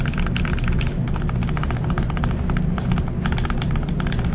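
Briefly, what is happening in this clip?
Typing on a GMMK Pro mechanical keyboard: lubed Gateron Milky Top Black linear switches with 75g springs, an aluminum plate with the case and plate foam removed, and ABS keycaps.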